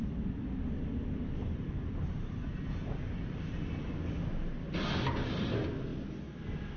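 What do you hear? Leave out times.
Steel roller coaster train rolling slowly along the brake run into the station: a steady low rumble of its wheels on the track.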